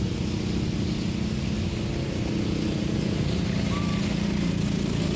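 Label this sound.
vehicle engine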